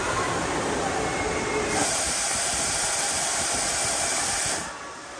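Air blower jetting from small holes in a wall, a steady hiss of rushing air that grows louder about two seconds in and cuts off suddenly near five seconds. It is a drying station that blows air on wet or hot guests.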